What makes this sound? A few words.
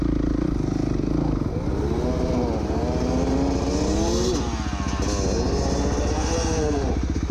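motorcycle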